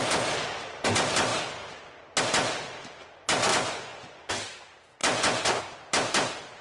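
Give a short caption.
Gunshots.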